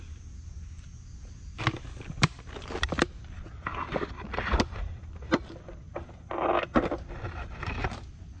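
Footsteps crunching over dry leaves and twigs on a mangrove forest floor, with scattered sharp snaps and cracks and brief rustles as a walker pushes through the roots.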